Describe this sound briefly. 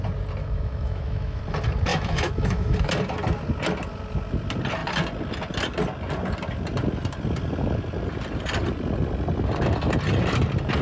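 IHI mini excavator's diesel engine running steadily as it works, with frequent sharp knocks and clanks as the bucket digs into and scrapes rocky soil.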